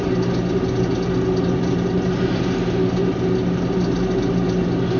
Muhlenberg College, West Chew Street, Allentown, PA, USA - Machine in the Basement of the Baker Center for the Arts
The sound of a machine behind closed doors in the basement of the Muhlenberg College Baker Center for the Arts.